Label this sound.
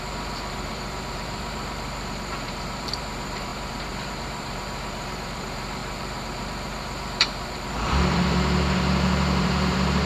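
diesel engine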